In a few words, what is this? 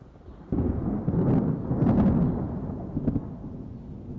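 thunder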